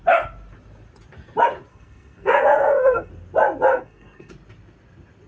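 A dog barking several times in short barks, with one longer run of barking about two seconds in.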